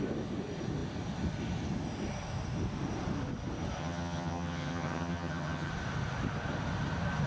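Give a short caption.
Jet engines of a twin rear-engined airliner running on the runway, a steady low rumble.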